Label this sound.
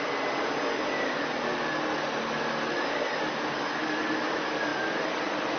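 vacuum cleaner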